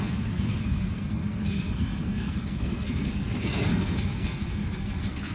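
Expo dry-erase marker scratching on a whiteboard in short, uneven strokes as small figures are drawn, over a steady low background rumble.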